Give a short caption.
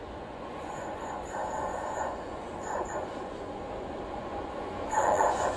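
A Class 66 diesel freight locomotive.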